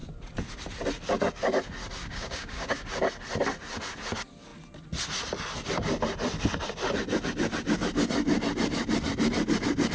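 Stiff-bristled hand brush scrubbing the soapy plastic hull of a Hobie kayak's footwell in rapid back-and-forth strokes, with a brief pause about four and a half seconds in.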